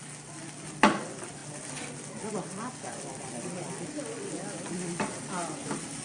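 Brandy sizzling in a hot frying pan as it burns off in a flambé, its alcohol cooking out, with a steady hiss. A sharp knock about half a second in, and a smaller one near the end.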